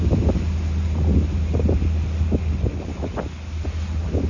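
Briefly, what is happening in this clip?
Motorboat running on the water with a steady low hum, under heavy wind buffeting the microphone in irregular gusts.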